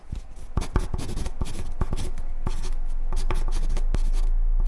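Pencil scratching quickly across paper in short strokes and ticks as letters are sketched, with a low hum underneath that grows louder toward the end.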